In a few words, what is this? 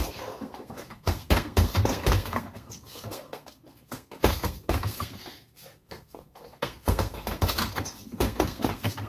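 punching bag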